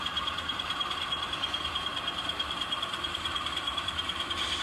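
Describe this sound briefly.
N scale model diesel locomotive running slowly while pulling a short cut of cars, giving a steady, even engine-like running sound.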